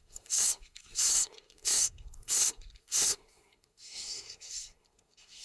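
A fly reel's click drag buzzing as line is pulled off it in six quick pulls, about two-thirds of a second apart, followed by a few much fainter hissing swishes.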